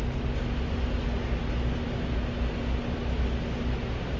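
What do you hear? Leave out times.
A city bus's engine and running gear humming steadily, heard from inside the passenger cabin.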